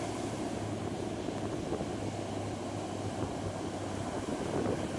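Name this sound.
ocean surf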